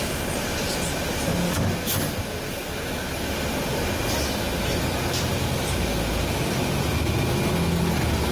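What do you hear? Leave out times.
Inside a NABI 416.15 transit bus.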